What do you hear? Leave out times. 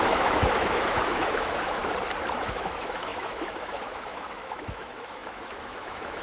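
Water splashing from pool deck jets and a spa spillover.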